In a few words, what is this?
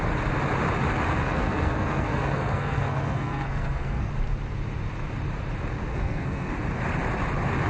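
waves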